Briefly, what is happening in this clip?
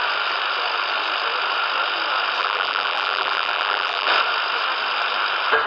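Portable Tecsun radio on medium wave giving a steady hiss of AM static on a weak channel.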